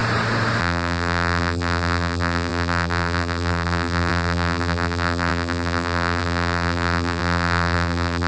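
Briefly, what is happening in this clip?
R160B Siemens subway car running through the tunnel: a steady rumble of wheels on rail over a constant low hum.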